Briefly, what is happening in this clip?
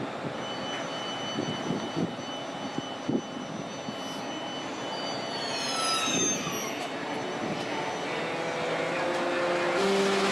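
ÖBB class 1116 Taurus electric locomotive rolling slowly into the platform.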